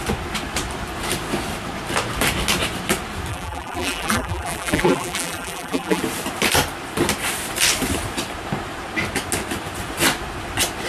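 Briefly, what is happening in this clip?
A knife slitting the packing tape on a cardboard shipping box while the flaps are pulled open: irregular scraping and rustling of tape and cardboard, broken by sharp cracks.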